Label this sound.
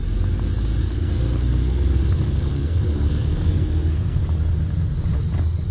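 garbage truck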